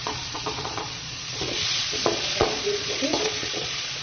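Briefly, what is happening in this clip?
Boiled, chopped green beans sizzling in oil in a metal kadai while a steel spoon stirs and scrapes them around the pan in repeated strokes.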